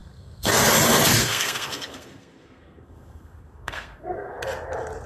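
Homemade ammonium perchlorate composite (APCP) rocket motor in a reused Estes casing firing: it starts with a sudden loud whoosh about half a second in, burns for under a second and trails off over the next second as the rocket climbs away. The motor failed, with the propellant blowing itself out of the top of its casing.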